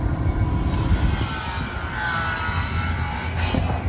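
Steady outdoor background rumble with a hiss that thickens about a second in and eases near the end, with no single clear event.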